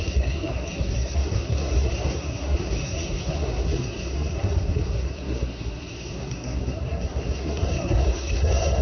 Sound effects > Natural elements and explosions
Wind of Humahuaca / Viento en humahuaca
viento en humahuca, haciendo vibrar los cables de una antena de telecomunicacione. grabado en mono con saken cs3 y sounddevices 744 --------------------------------------------------------------------------------------------------------------------------- Wind in Humahuca, vibrating the cables of a telecommunications antenna. Recorded in mono with Saken CS3 and SoundDevices 744
rustle, argentina, nature, storm, wind, viento, puna, humahuaca, field-recording, jujuy, gusts